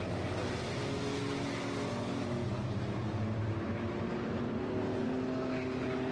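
Several race pickup trucks' engines running at once around a short oval. Their overlapping engine notes hold and shift in pitch, at a steady loudness.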